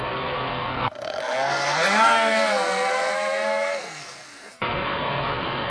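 BZM two-stroke petrol engine of an RC race boat at full speed, heard on board as a steady rough noise of engine and water spray. About a second in, heard from the shore instead, its high engine note rises in pitch, holds, then drops and fades as the boat runs past; near the end the on-board noise returns.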